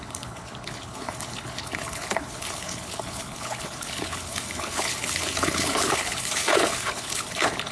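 Water pouring and splashing out of a plastic gallon jug as a knife slices it open, swelling in the second half, with a few sharp cracks of the plastic being cut, the loudest near the end.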